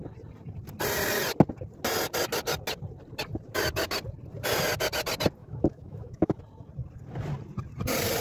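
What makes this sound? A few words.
scraping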